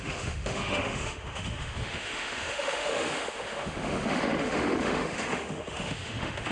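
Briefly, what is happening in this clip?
Wind buffeting the microphone over the hiss and scrape of a rider sliding fast over snow, the noise swelling and easing in surges.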